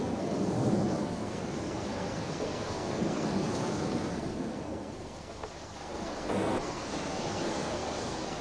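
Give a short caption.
Waves breaking on a shore.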